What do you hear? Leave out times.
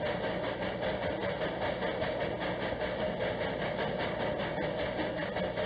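The 1855 steam locomotive The General running, its exhaust chuffing in a steady, even, rapid rhythm, played from a record over an old radio broadcast.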